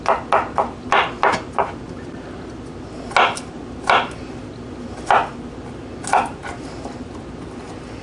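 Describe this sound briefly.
Kitchen knife chopping garlic cloves on a plastic cutting board.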